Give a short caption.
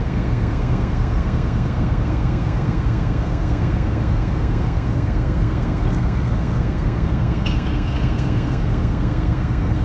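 Car ferry Calanthe Okushiri under way, heard on board: a steady low engine rumble with a faint constant hum, under an even rush of wind and water.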